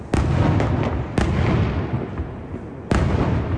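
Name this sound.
fireworks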